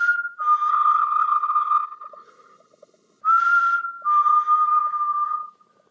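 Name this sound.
whistling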